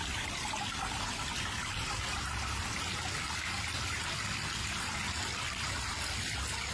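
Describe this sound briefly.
Water trickling steadily over the overflow edge of a swimming pool, a slow, even flow.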